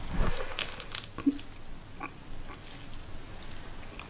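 Foil tube of hair dye crinkling as it is squeezed and pressed out in gloved hands over a glass bowl, with scattered clicks and crackles.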